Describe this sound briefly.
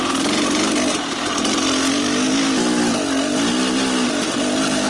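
Two-stroke dirt bike engine running under way on a rocky trail.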